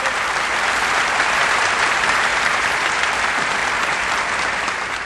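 Audience applauding: dense, steady clapping that builds quickly and fades away near the end.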